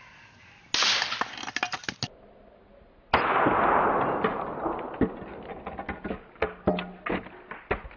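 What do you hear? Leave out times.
A .22 LR rifle firing a round-nose bullet into a cow's femur.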